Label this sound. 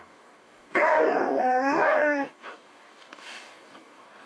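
dog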